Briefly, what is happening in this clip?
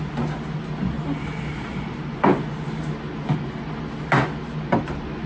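Plates, serving spoons and utensils clinking as food is served at the table: scattered light clicks.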